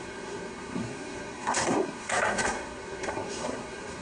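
A few sharp knocks or clacks, one loud one just under two seconds in and a quick run of three or four about half a second later, over a steady low hum.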